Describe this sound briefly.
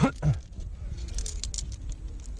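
Metal climbing gear, carabiners and cams on a harness rack, jingling and clicking together as the climber moves, over a steady low rumble.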